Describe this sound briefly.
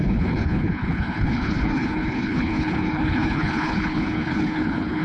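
New Holland 8070 combine harvester running steadily while it cuts standing wheat, a continuous mechanical drone.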